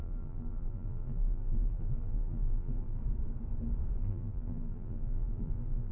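Steady low road and engine rumble of a car driving at highway speed, heard inside the cabin through a dashcam microphone.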